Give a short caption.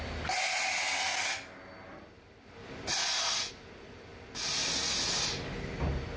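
Yang SMV-1000 CNC vertical machining center under power.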